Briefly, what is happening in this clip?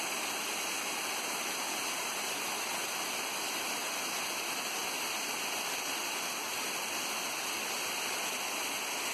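Small waterfall of many thin streams spilling over a rocky step and splashing onto rocks and into a shallow pool: a steady rush of falling water, more hiss and splash than deep rumble.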